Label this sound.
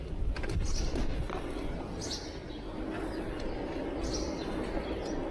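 bird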